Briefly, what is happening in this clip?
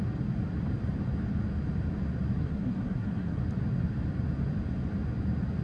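Steady, deep rumble of engine and airflow noise inside the cabin of a Boeing 787-8 airliner in flight.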